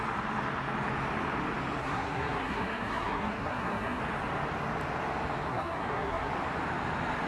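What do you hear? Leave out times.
Steady rumble of jet airliner engines at an airport, swelling slowly in loudness a few times, with a low steady engine hum and road traffic mixed in.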